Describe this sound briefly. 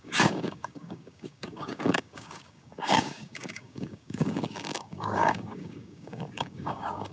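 An Arctic wolf chewing and biting a fabric toy football, with irregular crunching bites.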